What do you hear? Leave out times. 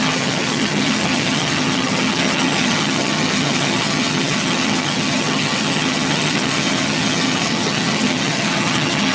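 Pink noise test signal played through a studio monitor loudspeaker: a steady, even hiss across the whole range, used as the excitation signal for a transfer-function measurement.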